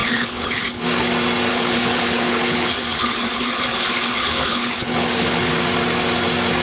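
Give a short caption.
Table saw ripping wooden boards into strips along the fence, about six passes in a row.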